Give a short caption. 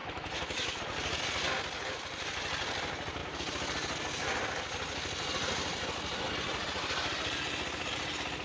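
Homemade engine-driven circular saw bench ripping a mahogany log lengthwise: the blade cuts steadily through the wood with a loud, unbroken rasping noise, the engine running underneath.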